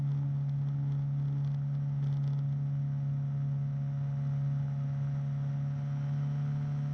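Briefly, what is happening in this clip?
Engine and propeller of a powered hang glider running at a steady throttle, a constant unchanging drone in flight.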